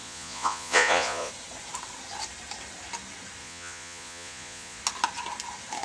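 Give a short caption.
A metal utensil scraping and clinking against the inside of a tin can as thick tomato paste is scooped out, in scattered short scrapes and clicks.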